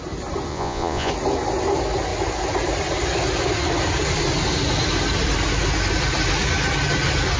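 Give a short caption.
A Great Western Railway Hitachi Intercity Express Train running alongside the platform on its underfloor diesel engines, the rumble of engines and wheels on the rails growing steadily louder as the carriages come level.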